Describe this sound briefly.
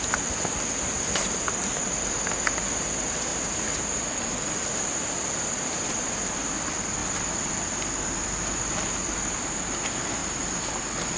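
Crickets chirring: a steady, high-pitched trill, with a few faint clicks.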